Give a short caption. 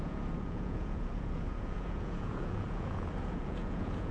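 Steady rumble of a vehicle on the move, with a faint steady whine through most of it.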